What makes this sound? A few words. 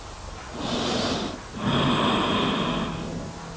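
breathing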